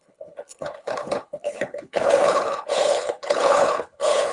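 Zyliss pull-cord food chopper being worked: a few faint clicks, then about five quick pulls of the handle a little over half a second apart, each a short burst of the spinning blades chopping onion inside the bowl.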